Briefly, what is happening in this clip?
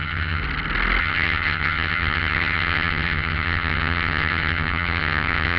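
Motorcycle riding in traffic, its engine running under steady wind noise on the mounted camera's microphone. The engine pitch rises and falls with the riding.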